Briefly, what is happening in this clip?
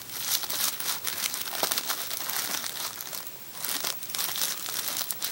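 Thin rolling paper crinkling and rustling between the fingers as a joint is rolled.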